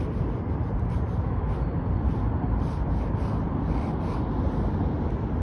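Ink pen scratching on sketchbook paper in short repeated strokes, over a steady low outdoor rumble.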